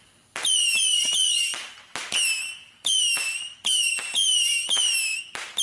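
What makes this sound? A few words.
firework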